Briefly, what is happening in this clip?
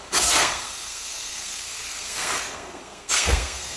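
Rug-cleaning equipment.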